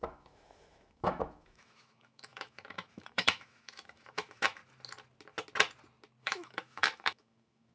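Quick clusters of small sharp clicks and taps of plastic and metal parts being handled: polymer bearings seated into a 3D-printed part and a steel circlip gripped with circlip pliers. The clicking stops about a second before the end.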